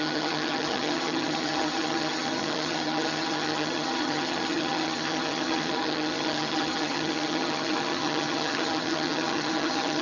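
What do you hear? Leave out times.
Gravity-feed airbrush spraying paint.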